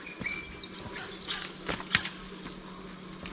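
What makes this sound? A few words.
footsteps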